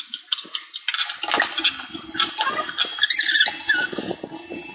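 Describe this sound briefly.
Cardboard parcel being unpacked by hand: box flaps and paper and plastic packaging rustling, crinkling and scraping, with scattered clicks and a few short squeaks.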